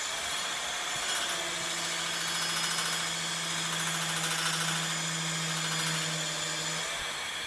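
A 3000 W, 72 V e-bike hub motor spinning its wheel at top speed in the air with no load, a loud steady whirr. A steady low hum joins about one and a half seconds in and stops about a second before the end.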